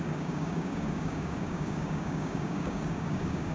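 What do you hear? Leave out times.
Steady rushing of river water pouring over a low dam, an even, unbroken wash of noise.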